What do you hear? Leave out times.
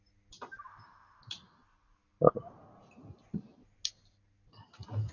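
Computer keyboard typing in short irregular runs of sharp key clicks.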